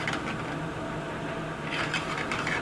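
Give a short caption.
Steady mechanical hum of commercial kitchen equipment, with scrapes and light clinks of a skillet and utensil as pan sauce is poured over plated salmon.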